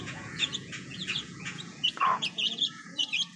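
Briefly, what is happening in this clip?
Young Aseel chicks peeping and chirping rapidly and almost without pause while they feed from a steel bowl. Sharp clicks of beaks pecking against the metal are scattered through it, and a hen clucks alongside.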